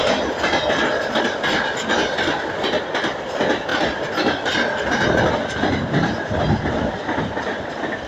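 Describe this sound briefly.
Freight train of covered hopper wagons rolling past, steel wheels clacking over the rail joints in a quick, uneven rhythm.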